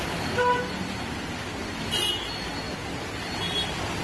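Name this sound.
car horn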